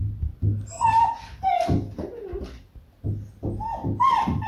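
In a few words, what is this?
dog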